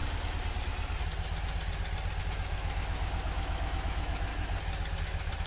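Yamaha V Star 1100's air-cooled V-twin engine idling steadily, warming up just after a cold start.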